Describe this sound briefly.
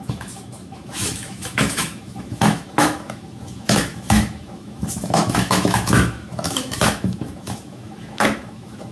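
Blue Speed Stacks plastic sport-stacking cups being stacked into pyramids and brought back down by hand on a stacking mat.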